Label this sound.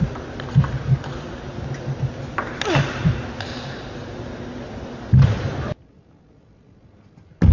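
table tennis ball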